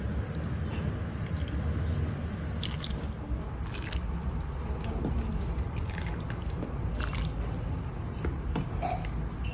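Soft scattered clicks and small knocks of a serving ladle and bowl over a steady low hum.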